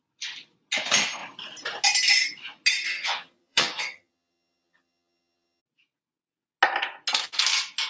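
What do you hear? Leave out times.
Kitchen utensil clatter.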